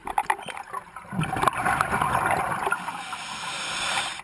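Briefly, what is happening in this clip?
Scuba diving regulator breathing underwater.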